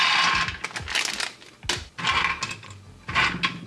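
Shelled hazelnuts poured from a foil packet into an aluminium mess tin, clattering on the metal: a dense rattle in the first second, then a few shorter bursts of clicking as more nuts drop and are handled in the tin.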